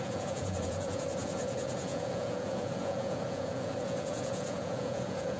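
Black felt-tip sketch pen scratching on paper, colouring in small shapes with black, faint over a low steady hum.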